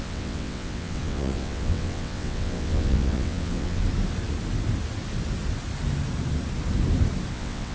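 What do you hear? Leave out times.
Thunderstorm: steady rain hiss.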